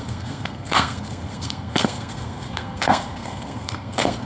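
A tarot deck being shuffled by hand: about five sharp card snaps, roughly a second apart.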